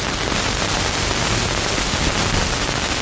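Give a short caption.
Steady hiss and crackle of an old newsreel film soundtrack carrying no programme sound.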